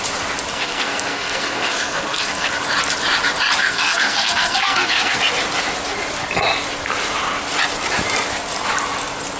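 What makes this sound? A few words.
dog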